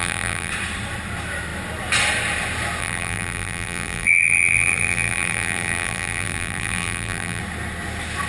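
Ice hockey rink sound: skate blades scraping and cutting the ice, with a sudden sharp scrape about four seconds in that fades over a second, over the steady low hum of the arena.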